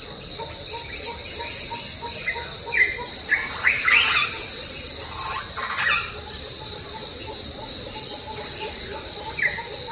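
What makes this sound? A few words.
birds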